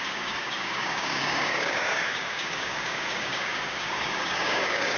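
Go-kart engines running on an ice rink, with two karts passing close by, about one and a half and four and a half seconds in. Each pass swells up and fades away over the steady drone of the other karts.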